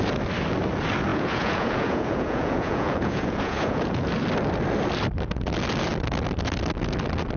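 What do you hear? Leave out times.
Loud, steady wind rush over a wrist-mounted camera's microphone during a tandem skydive freefall.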